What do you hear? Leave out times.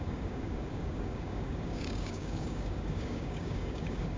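Steady rushing flight-deck noise of a Boeing 737-800 in flight on approach.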